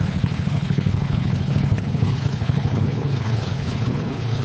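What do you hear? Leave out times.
Triumph 750 parallel-twin motorcycle engine running steadily.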